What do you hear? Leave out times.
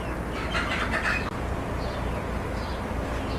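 Two sharp knocks of a knife on a wooden cutting board over a steady low background hum, with faint bird chirps.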